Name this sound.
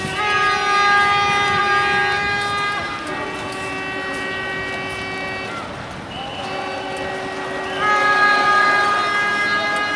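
horn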